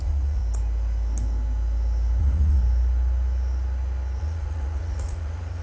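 A computer mouse clicking a few times, with a double click near the end, over a faint steady low hum.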